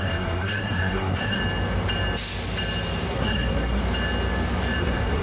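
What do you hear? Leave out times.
Diesel locomotive of a commuter train, an MP36PH-3C, running with a steady low drone while standing at the platform.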